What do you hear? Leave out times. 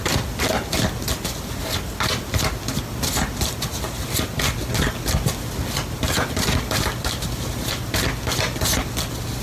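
A tarot deck being shuffled by hand.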